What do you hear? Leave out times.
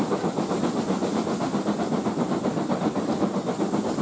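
Steam-hauled train running at speed, heard from an open carriage window: a loud, steady mix of wheels on the rails, the locomotive's steam exhaust and rushing air.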